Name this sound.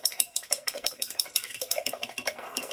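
paintbrush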